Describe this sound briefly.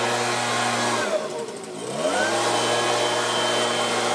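Handheld STIHL leaf blower running steadily at high speed.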